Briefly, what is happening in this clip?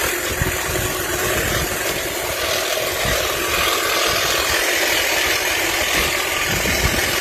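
Cordless hedge trimmer with 24-inch dual-action blades running steadily, its electric motor driving the reciprocating blades through leafy branches.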